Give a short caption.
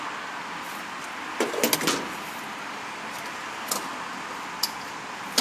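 Steady outdoor gas-station background noise heard from inside a car through its open door, broken by a few short clicks and knocks.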